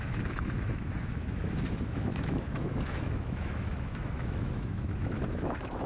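Wind rushing over a helmet-mounted action camera's microphone as a mountain bike descends fast, with the tyres crunching and rattling over loose rock and gravel in scattered short clicks.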